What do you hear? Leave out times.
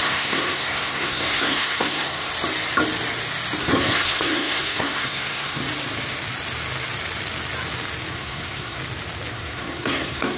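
Ground masala paste frying in hot oil in a metal kadai with onions and whole spices: a steady sizzle while a wooden spatula stirs and scrapes it against the pan.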